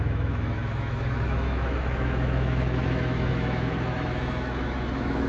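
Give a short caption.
Police helicopter flying overhead.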